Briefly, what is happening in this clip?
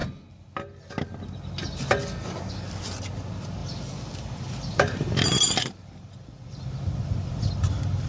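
Hammer blows on the steel steering knuckle of a 2006 Chevrolet Aveo, struck to break the stuck knuckle loose from the lower control arm.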